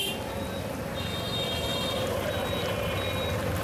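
Road traffic running steadily, with a high held tone from about a second in that stops after about two seconds. A brief loud clatter right at the start.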